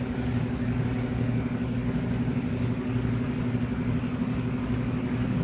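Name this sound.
cat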